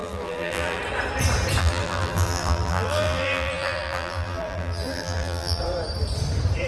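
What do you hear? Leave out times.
A basketball bouncing repeatedly on a wooden gym floor during play, with players' voices calling out over it.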